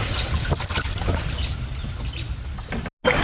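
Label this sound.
water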